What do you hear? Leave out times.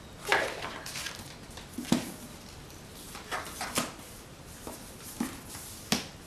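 Hands handling a hardcover book: scattered, irregular soft rustles and taps as the pages are opened and the cover is turned over and felt.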